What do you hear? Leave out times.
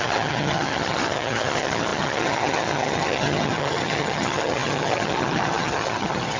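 Wind buffeting the microphone over steady sea noise.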